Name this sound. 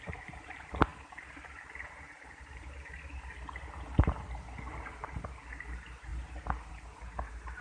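wind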